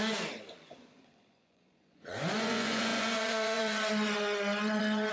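Petrol chainsaw revved in a short blip, then, after a brief pause, run at full throttle with a steady high pitch for about four seconds as it cuts down through a log.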